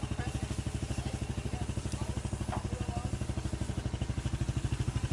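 Sport go kart's small engine idling, a steady, rapid, even chugging pulse that holds constant throughout.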